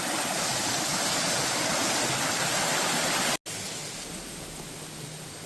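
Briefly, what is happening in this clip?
Steady rushing of a mountain river's water.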